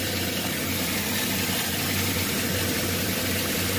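Chevy 5.3 L LS V8 idling steadily, with the ticking noise from the driver's side that the owner puts down to failing lifters (possibly the DOD/AFM lifters).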